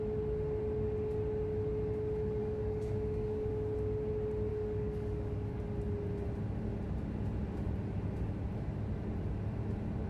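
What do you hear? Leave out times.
Scania K230UB single-deck bus cruising at speed, heard from inside the cabin: a steady drone from its rear-mounted five-cylinder diesel and drivetrain.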